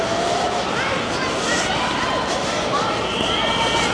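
Outdoor residential street ambience: a steady background rumble of the city with faint, scattered high chirps and short pitched calls over it.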